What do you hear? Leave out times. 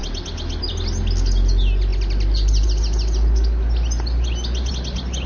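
European goldfinch singing: a long run of rapid, high twittering phrases with short pauses between them.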